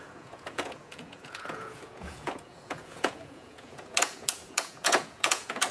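Plastic Lightning McQueen ride-on toy car clattering: a run of sharp, irregular clicks and clacks, sparse at first and coming thick and fast in the second half.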